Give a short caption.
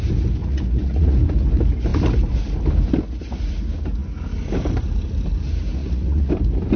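A vehicle travelling over a rough, stony road: a steady low rumble with irregular sharp knocks and jolts from the bumps.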